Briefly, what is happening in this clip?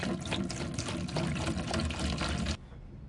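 A stream of liquid pouring and splashing into a plastic tub.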